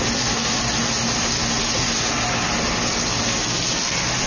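Garden hose spraying a steady stream of water onto a mountain bike's wheel and frame, a continuous even hiss of spray.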